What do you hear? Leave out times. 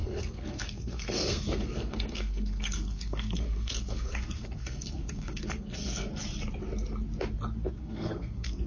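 Close-up wet eating sounds of two people eating rice and fried chicken with their hands: chewing, lip smacks and slurps, with scattered short clicks. A steady low hum runs underneath.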